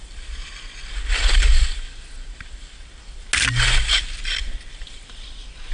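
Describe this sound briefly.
Skis scraping and skidding over hard, icy snow through a run of turns, in four long swells of scraping noise with a low wind rumble on the microphone.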